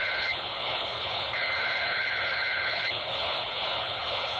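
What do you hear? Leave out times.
EAS SAME data bursts heard through a radio's speaker.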